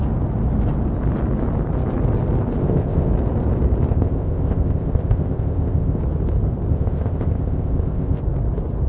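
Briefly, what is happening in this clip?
Space Shuttle's solid rocket boosters and main engines firing during ascent: a loud, steady, deep rumble.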